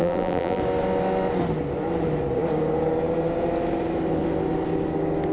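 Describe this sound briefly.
Yamaha FZ1's inline-four engine under way.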